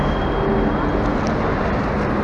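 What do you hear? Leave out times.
Indistinct voices of several people talking at once, over a steady low background rumble.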